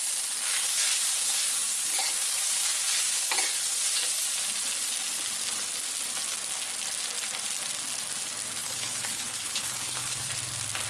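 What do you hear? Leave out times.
Fried rice sizzling in a metal wok as a metal spatula stirs and scrapes it.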